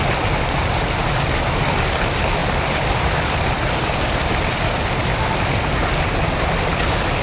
碧湖公園, Taipei City - The sound of water
The sound of water, Traffic Sound
Sony PCM D50+ Soundman OKM II
Taipei City, Taiwan, 9 July 2014